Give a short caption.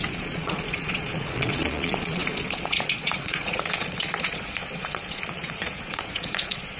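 Breadcrumb-coated paneer cutlets deep-frying in hot oil.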